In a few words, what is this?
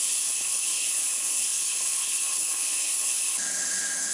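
power tools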